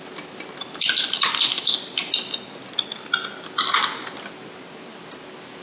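Computer keyboard typing: a quick run of keystrokes from about one to four seconds in, then a single keystroke a little later.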